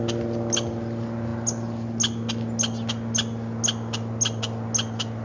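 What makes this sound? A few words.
squirrel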